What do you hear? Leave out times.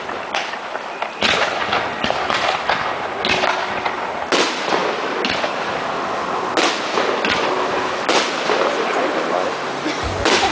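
Fireworks going off.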